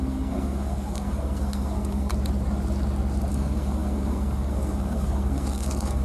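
Cats crunching dry kibble from plates, heard as scattered faint clicks, over a steady low hum that is the loudest sound throughout.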